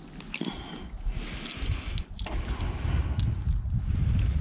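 A few sharp metallic clicks as fishing pliers and a lure are handled while unhooking a trout, over a low steady rumble.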